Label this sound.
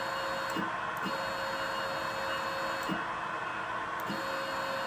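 stepper motor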